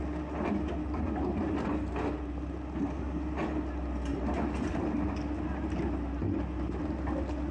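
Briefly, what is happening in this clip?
Tracked hydraulic excavator's diesel engine running with a steady hum while its bucket digs and pries at rock, with frequent knocks, cracks and clattering of stones throughout.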